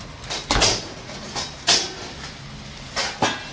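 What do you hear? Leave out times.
Irregular knocks and clatters from a large aluminium cooking pot as pieces of fried chicken are packed into it by hand.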